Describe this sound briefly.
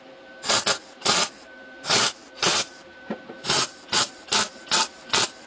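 MIG welder tack- and stitch-welding thin car body sheet steel.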